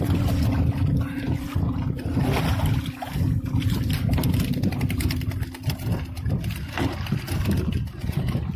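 Wet gill net being hauled and shaken out over the side of a small wooden boat: mesh and catch rustling, dripping and knocking against the hull in many short knocks. A steady low hum runs underneath and stops about six and a half seconds in.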